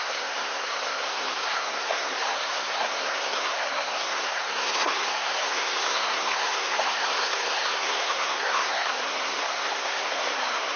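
Small rocky mountain creek running over stones in shallow riffles: a steady rush of flowing water. One short knock about four and a half seconds in.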